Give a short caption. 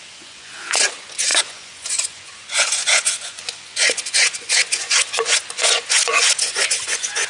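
A knife blade scraping the scales off a whole fish on a wooden cutting board, in quick repeated strokes.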